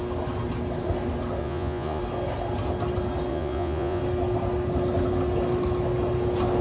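Water bubbling and gurgling inside the water-filled acrylic column of a buoyancy-type gravity power generator, over a steady machine hum. Scattered faint ticks run through it.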